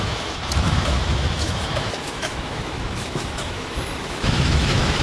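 City traffic noise: a steady low rumble of passing vehicles, getting louder about four and a half seconds in.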